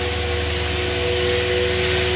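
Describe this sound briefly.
Align T-Rex 500 electric RC helicopter flying, its motor and rotors giving a steady whine with a low rotor hum.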